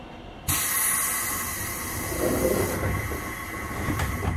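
Sharp hiss of compressed air from a JR West 201 series electric train, starting suddenly about a second in, holding steady for about four seconds with a clunk near the end, then cutting off abruptly.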